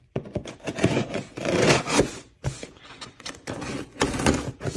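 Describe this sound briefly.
An open scissors blade slitting the packing tape along the seams of a cardboard shipping box, scraping over the cardboard in several long strokes with short pauses between them.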